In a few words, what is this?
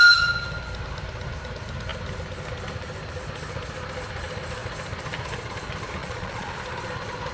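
steam locomotive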